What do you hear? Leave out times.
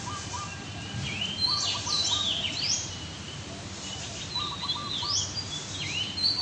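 Weaver birds chattering in many short, quick chirps and squeaky sweeps.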